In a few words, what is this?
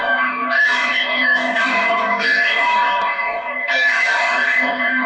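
church bell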